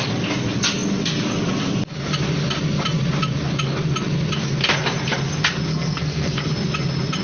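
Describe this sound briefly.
Forging power press running with a steady low machine hum, and heavy metal-on-metal blows as the ram strikes hot steel in the dies, several times over. A fast steady ticking runs under it.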